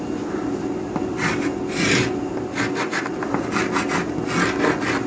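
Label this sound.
chalk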